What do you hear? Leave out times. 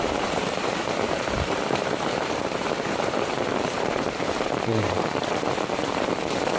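Heavy tropical rain falls steadily on roofs and concrete paths, with a constant hiss of drops.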